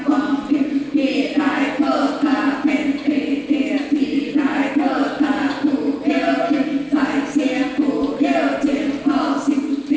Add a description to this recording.
Chanting, In front of the temple, Rainy Day